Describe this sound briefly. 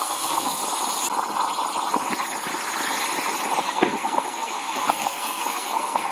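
Homemade gas-fired melting furnace running with its electric blower, a steady rushing burner noise.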